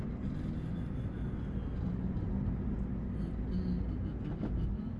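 Steady low rumble of road and engine noise heard inside a moving car's cabin, with a brief click about four and a half seconds in.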